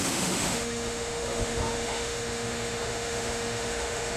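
Rushing water of a cascade in a rocky gorge that cuts off within the first second. It gives way to a much quieter, steady low mechanical hum.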